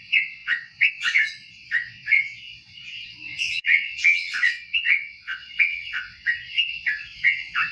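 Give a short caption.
Yellow-vented bulbul calling without a break.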